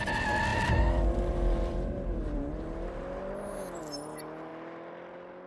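Car tyres squealing in a burnout with the engine running hard, the squeal stopping about a second in; the engine note then carries on, dipping and rising a little in pitch, and fades away.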